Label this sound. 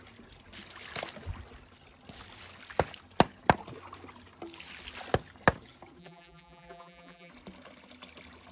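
water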